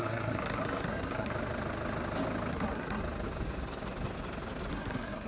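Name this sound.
forklift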